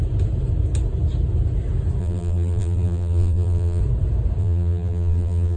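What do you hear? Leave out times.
Steady low rumble of engine and tyre noise heard from inside a large vehicle cruising along a highway, with faint scattered ticks over it.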